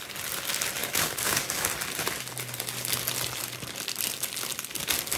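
Thin clear plastic bag crinkling with a dense, irregular run of crackles as it is handled and the Barbie doll is taken out of it.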